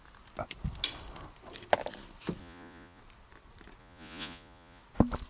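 Hands working a small plastic two-component glue syringe: irregular light clicks, scrapes and rustles.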